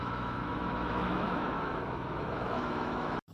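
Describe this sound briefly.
Two-stage gas snowblower running and clearing snow.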